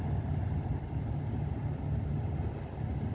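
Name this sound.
boat engine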